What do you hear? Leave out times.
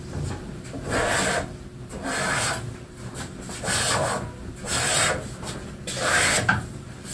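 Stanley No. 7 jointer plane, its sole waxed with beeswax, cutting shavings along the edge of a white ash board.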